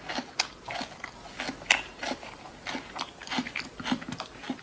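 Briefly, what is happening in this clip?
Close-miked eating of spiced, browned pork belly.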